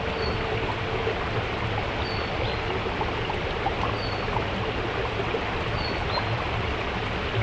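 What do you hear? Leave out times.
Steady rushing noise like flowing stream water.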